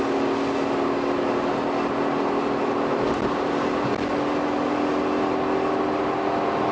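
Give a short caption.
Cabin running noise of a Suzuki Every kei van with the Auto Gear Shift automated manual gearbox, cruising at speed as heard from the bare rear cargo area. Its 660 cc three-cylinder engine and drivetrain drone with a heavy, low hum whose pitch rises slowly, over steady tyre and road noise.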